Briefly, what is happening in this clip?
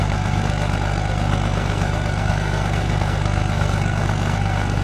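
2007 Dodge three-quarter-ton's 5.9-litre Cummins straight-six turbodiesel idling steadily through 7-inch exhaust stacks, still warming up after a cold start in sub-zero air.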